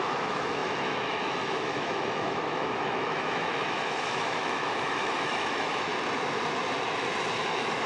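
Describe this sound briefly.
AV-8B Harrier jump jet hovering, its Rolls-Royce Pegasus engine running as a steady, loud jet noise with a few faint constant whining tones in it.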